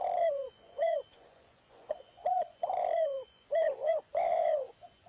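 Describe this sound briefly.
Spotted doves (tekukur) and green pigeons (punai) calling back and forth on a bird-lure recording.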